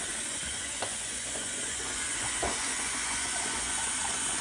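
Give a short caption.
Water running from a fill hose into the plastic wash tub of a compact twin-tub washing machine, a steady rush as the tub fills.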